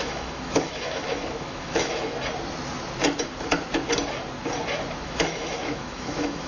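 Metal clicks and knocks from a stainless steel filter press cell being clamped in its frame by hand, its T-handle screw turned down: a series of short sharp taps, some in quick clusters, over a steady low room hum.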